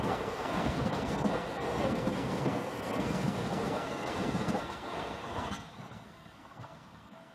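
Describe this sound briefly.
Seibu 10000 series (New Red Arrow) limited express train passing close by on the rails.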